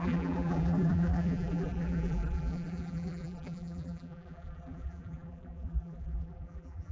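A motor vehicle driving past: engine and tyre noise grows to a peak about a second in, then fades away.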